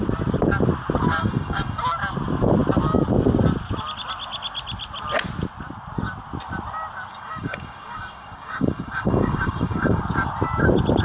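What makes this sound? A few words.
golf club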